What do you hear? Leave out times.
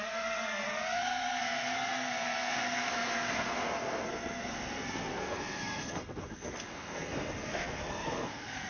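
FPV quadcopter's motors and propellers whining, heard from the onboard camera. Several tones rise and fall in pitch together as the quad flies.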